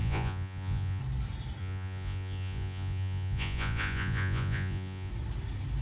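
A quick run of about six sharp claps a little past halfway, from a masseuse's hands struck together with palms pressed, a percussive head-and-face massage stroke. A low steady hum lies underneath.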